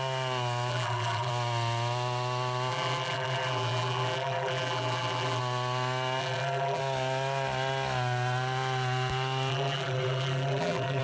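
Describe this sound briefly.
An 82 cc two-stroke chainsaw with a 24-inch bar runs at high revs while its chain cuts through a thick log.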